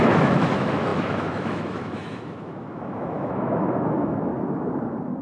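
A deep rumbling boom from a film soundtrack dying away over about three seconds after a rifle shot, then a second, softer swell that fades out.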